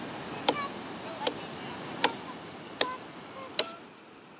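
A cleaver chopping nipa palm fruit on a wooden log: sharp strikes about one every three-quarters of a second, six in all, stopping about four seconds in.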